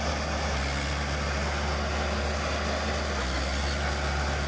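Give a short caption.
Mahindra 575 DI tractor's diesel engine running under load as the tractor churns through deep mud.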